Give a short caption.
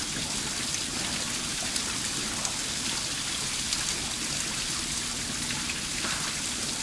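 Steady hiss of water falling and splashing at an ice-covered waterfall, even throughout.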